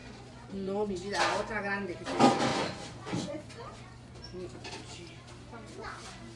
Casa Hogar Hijos de la LUNA, Oaxaca, Mexico - Cocina
Cocinando para los hijos de la luna